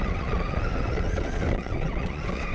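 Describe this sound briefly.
RC car motor running hard.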